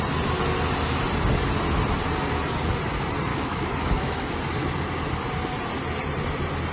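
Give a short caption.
Heavy diesel earthmoving machinery running, a steady low engine drone.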